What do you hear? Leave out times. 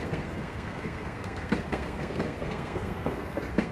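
Freight train of grain hopper cars rolling past at close range: a steady rumble and clatter of steel wheels over the rails.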